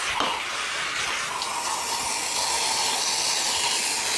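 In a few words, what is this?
wire brush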